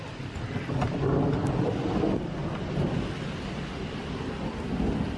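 Steady rain falling, with a low rumble of thunder that swells about a second in and rolls on for a few seconds before easing.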